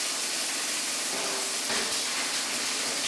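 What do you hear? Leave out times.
A 20 HP three-phase UPVC pipe grinder running steadily.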